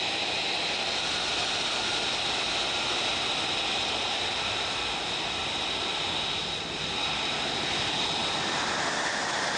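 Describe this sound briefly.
F-35B Lightning II's Pratt & Whitney F135 jet engine idling on the ground.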